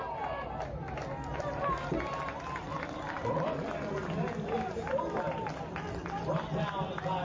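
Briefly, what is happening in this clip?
Spectators at a youth football game shouting and cheering during a play, many voices overlapping, with scattered sharp clicks.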